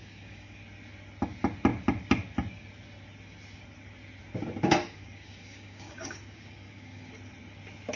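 Kitchen utensils and cookware knocking: a quick run of about six light taps, then a single louder clatter about four and a half seconds in, and a few fainter knocks.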